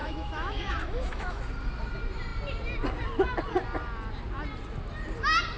essen, city park, playground
At a children playground in the city park in the early evening in late spring time.
Projekt - Klangpromenade Essen - topographic field recordings and social ambiences
Essen, Germany, 9 June 2011, ~23:00